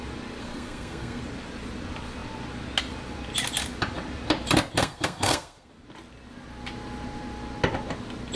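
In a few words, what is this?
power tool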